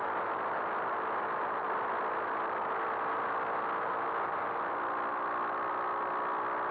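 Skyteam Monkey 125's single-cylinder four-stroke engine running at a steady pitch while riding, under a constant rush of wind and road noise.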